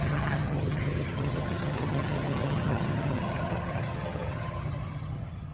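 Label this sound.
combine harvester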